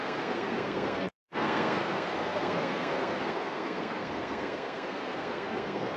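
Steady rushing noise of sea surf at the foot of a cliff. It drops out for an instant a little under one and a half seconds in and cuts off abruptly near the end.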